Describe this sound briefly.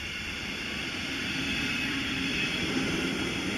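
Red double-deck regional train passing a level crossing close by: a steady rumble that grows louder as the train draws near.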